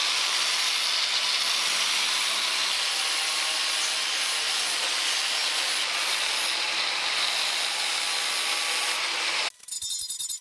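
Angle grinder running its disc along the edge of a plasma-cut steel spoked wheel, grinding off the cut edge with a steady, high-pitched grind. It stops abruptly near the end, followed by a few quieter strokes of a hand file on the steel.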